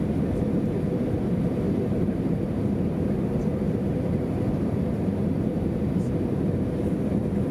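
Airbus A320 cabin noise on approach: the steady drone of the underwing jet engine and airflow rumble, heard from a window seat over the wing, with a steady low hum running through it.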